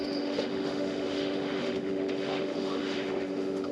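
A motorboat engine running steadily with an even hum.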